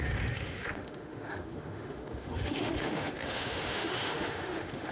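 Sea water washing against shore rocks, with wind buffeting the microphone; the wash swells louder about three seconds in, and a couple of sharp clicks sound in the first second.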